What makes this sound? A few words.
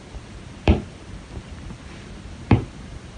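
stylus tap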